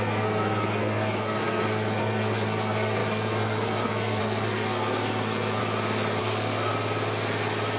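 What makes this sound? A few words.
truck engine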